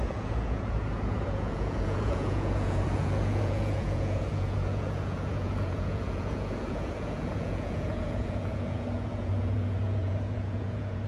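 Alstom C-series electric railcar standing at the platform, its onboard equipment giving a steady low electrical hum. A second, higher steady tone joins in about eight seconds in.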